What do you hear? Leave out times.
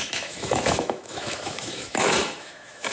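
Shiny plastic packaging being crinkled and pulled at by hand as it is torn open.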